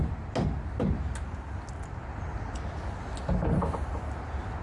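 Hammer knocks on the coupling of two fairground ride tram cars, working the joining pin loose: three sharp strikes about half a second apart, then a rattling metallic clank about three and a half seconds in.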